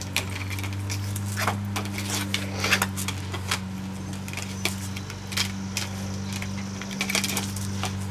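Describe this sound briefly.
A plastic washing-machine ring clattering and scraping on concrete as a small dog paws and chews at it.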